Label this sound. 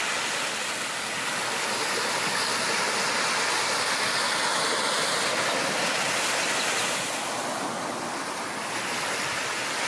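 ocean waves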